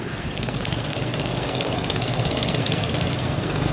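A steady low mechanical hum, like a running engine, with a few sharp clicks a little under a second in.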